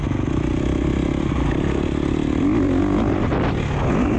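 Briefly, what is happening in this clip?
Husqvarna FC250 single-cylinder four-stroke motocross engine revving hard, its pitch climbing and dropping again and again as the throttle is opened, shifted and closed around the track.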